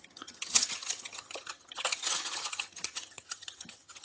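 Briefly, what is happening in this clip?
A foil Yu-Gi-Oh booster pack wrapper being torn open and crinkled by hand.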